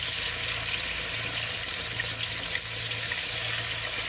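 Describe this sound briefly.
Thin pork chops sizzling steadily in hot vegetable oil and plant butter in a skillet, a fine, even crackle of frying fat.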